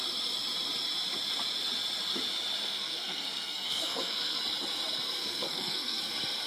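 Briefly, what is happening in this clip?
Steam hissing steadily from the 15-inch-gauge 0-4-0 steam locomotive THE BUG as it stands.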